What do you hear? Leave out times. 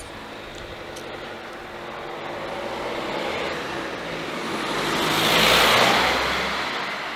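A white SUV driving past on a street.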